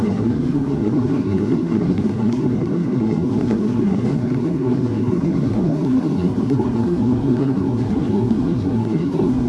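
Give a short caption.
Airliner's jet engines at takeoff thrust, heard from inside the passenger cabin: a loud, steady, low rumble through the takeoff run and climb-out.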